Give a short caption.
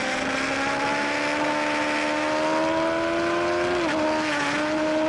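Yamaha YZF-R1 inline-four engine heard from on board the bike at speed, with wind rushing past.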